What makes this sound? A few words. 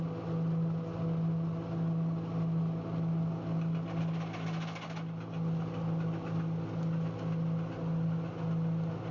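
grape harvester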